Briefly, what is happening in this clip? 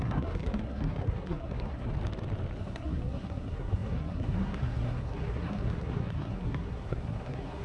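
Wind buffeting the microphone of a moving bicycle.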